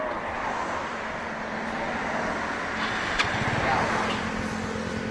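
Road traffic with a motor vehicle engine running close by; a steady low engine hum sets in about four to five seconds in.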